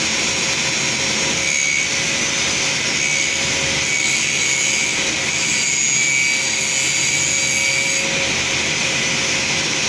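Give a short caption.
Angle grinder mounted on a lathe, its abrasive disc grinding the head of an engine valve as the lathe spins it: a steady grinding whine over the machine's hum.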